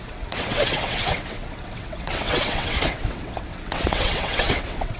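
A person walking, each step a soft swishing rush, about one every second and a half.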